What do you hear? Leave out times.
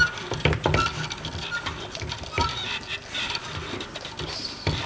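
Hand-cranked kinetic wire sculpture running: chestnuts and acorns on strings knock together and the wire frame rattles as the crank turns, giving an irregular clatter of small taps and clicks.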